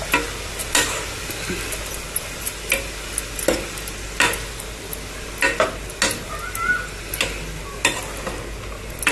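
A steel ladle stirring shredded cabbage and green beans in a nonstick kadai, knocking and scraping against the pan at uneven intervals about once a second, over a faint sizzle of the vegetables frying in oil.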